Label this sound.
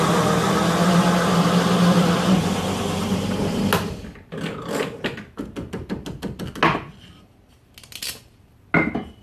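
drill press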